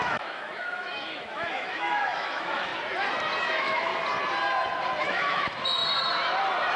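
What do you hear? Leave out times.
Spectators and people courtside talking and calling out in a gymnasium during a basketball game, with a ball bouncing on the court.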